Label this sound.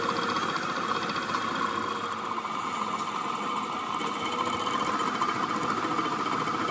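lathe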